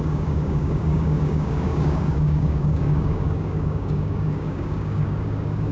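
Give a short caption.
Car engine and tyre noise heard from inside the cabin while driving on a wet road: a steady low drone whose pitch steps down and back up a few times as the speed changes.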